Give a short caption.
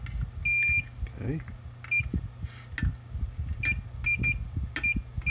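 Multimeter continuity tester beeping as test probes are touched to points on a circuit board, the beep sounding each time the probes find a closed connection. A series of short, irregularly spaced single-pitch beeps, the last held longer, with light clicks of the probe tips.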